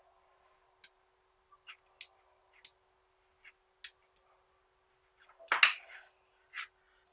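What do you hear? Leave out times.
Small neodymium magnetic balls clicking as they are pulled off a chain by hand and snapped together into clusters.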